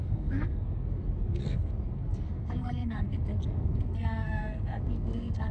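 Steady low rumble of road and engine noise inside a moving car's cabin, with a few brief voice sounds over it.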